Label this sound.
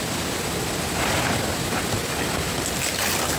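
rushing noise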